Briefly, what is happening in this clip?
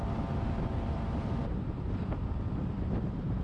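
Motorcycle engine running at road speed over a steady rush of wind and road noise.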